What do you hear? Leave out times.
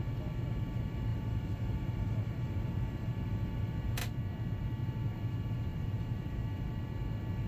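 Jet airliner cabin noise on descent: a steady low roar of engines and airflow.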